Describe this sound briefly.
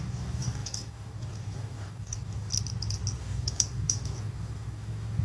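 Handling noise: the recording device being shifted and rubbed against fabric, giving scattered small clicks and crackles over a steady low hum.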